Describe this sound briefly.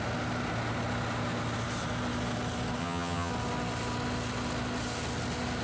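Bizon combine harvester running at a constant, steady speed while cutting and threshing a pea crop that lies flat on the ground.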